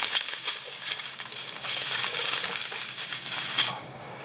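Small plastic zip bags of diamond-painting drills crinkling and rustling as they are handled and laid down, with many quick little crackles; it goes quieter about four seconds in.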